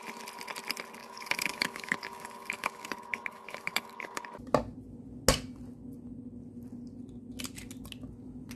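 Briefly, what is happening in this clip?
Wooden spoon beating eggs into thick choux pastry dough in a stainless steel saucepan: wet squelching and scraping in two long spells of stirring.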